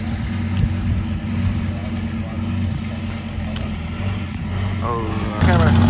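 A car engine runs steadily at a low idle. About five and a half seconds in it gets suddenly much louder as a Dodge Viper's V10 pulls away on the street.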